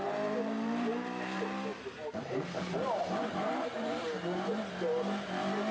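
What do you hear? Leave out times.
Race-prepared saloon car engines revving hard and accelerating away from a sprint start line, the pitch climbing and dropping again and again through gear changes.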